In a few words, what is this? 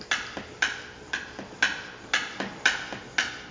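vacuum pump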